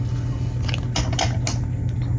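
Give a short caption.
Hands working with paper pieces and glue: scattered small clicks and light paper handling.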